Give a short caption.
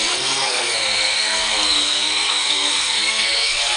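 Handheld electric cutter machine sawing through plywood, its motor whine wavering in pitch as the blade bogs and recovers in the cut.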